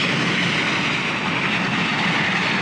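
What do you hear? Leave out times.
JNR Class C62 steam locomotive running with a train, a steady rumble of the engine and wheels.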